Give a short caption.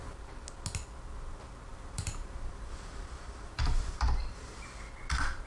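Sparse, faint clicks of a computer mouse and keyboard as a desktop application is operated.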